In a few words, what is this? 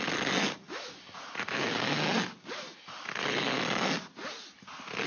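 carpet knife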